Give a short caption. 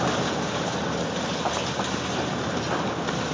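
Demolition excavator chewing into a concrete building: a steady machine hum under continual clattering and crunching of breaking concrete and falling debris.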